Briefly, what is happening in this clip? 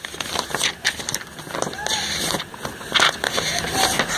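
Glossy catalog pages being flipped and handled: scattered crackles and clicks of stiff paper turning.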